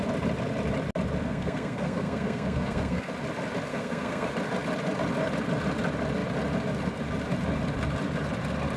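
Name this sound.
combine harvester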